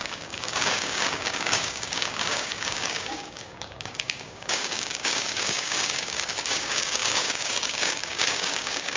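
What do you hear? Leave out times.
Clear plastic garment bag crinkling and rustling as a clothing sample is handled and unwrapped from it.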